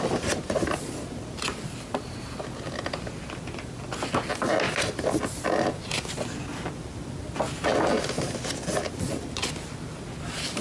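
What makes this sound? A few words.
magazine pages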